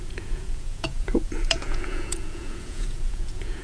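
A few small sharp clicks and a faint rustle of thread and tools being handled at a fly-tying vise, over a steady low hum.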